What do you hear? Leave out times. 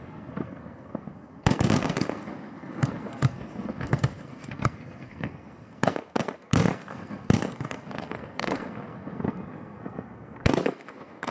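Fireworks display: aerial shells launching and bursting in sharp booms, with crackle between them.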